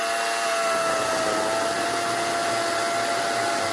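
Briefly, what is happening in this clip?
EGO 56-volt brushless battery chainsaw.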